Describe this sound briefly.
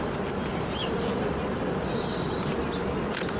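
Honeybees of an open hive buzzing steadily, a low drone with no break.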